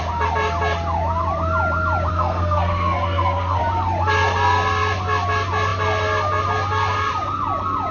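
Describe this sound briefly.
Fire and rescue vehicle sirens running while responding to a fire alarm. Slow wailing sweeps and fast yelping sweeps overlap, as from more than one siren.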